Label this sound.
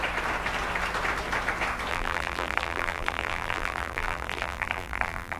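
applause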